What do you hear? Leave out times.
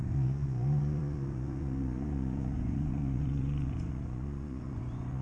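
A car's engine accelerating past.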